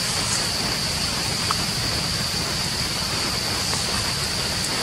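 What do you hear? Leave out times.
Steady high-pitched drone of an insect chorus, with a few faint clicks.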